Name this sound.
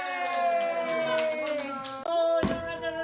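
voice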